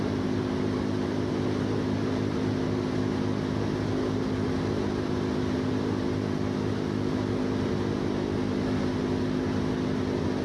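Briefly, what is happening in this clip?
The four Wright R-1820 Cyclone nine-cylinder radial engines and propellers of a B-17G bomber running steadily in flight, heard from inside the plexiglass nose compartment: a steady drone of deep engine tones over a rushing hiss of airflow.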